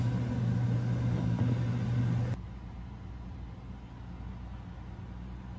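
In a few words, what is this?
frying food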